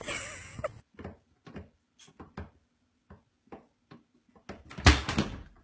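A short rustling scuffle, then a series of light, irregular knocks and taps, and a louder thump about four and a half seconds in.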